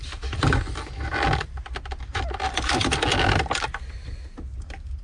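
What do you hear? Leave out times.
Flat screwdriver and fingers prying at the plastic shifter trim of a 2011 Porsche Panamera 4S's center console: a run of irregular small clicks and ticks, with a couple of brief scraping stretches.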